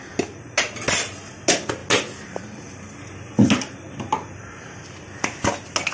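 A spoon clinking and scraping against a small stainless-steel bowl as dry spice powders are stirred together: irregular clicks and taps, the loudest about a second in.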